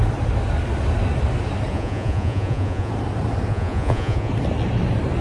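Wind buffeting a smartphone microphone over the steady running rumble of a heritage double-decker tram on the move.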